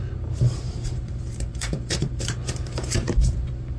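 Tarot cards being handled and drawn from the deck: faint card slides with a handful of sharp snaps.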